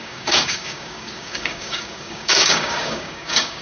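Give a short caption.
Scattered clinks and clanks of a plate and metal kitchenware being handled at an oven.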